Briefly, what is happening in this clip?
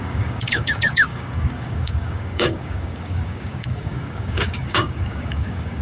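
Dark-eyed juncos pecking and shuffling in loose birdseed on a feeder tray close to the microphone: irregular taps and rattles of seed.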